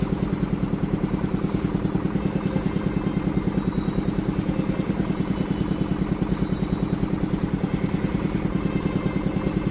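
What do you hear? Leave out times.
A vehicle engine idling steadily, with a rapid, even pulse.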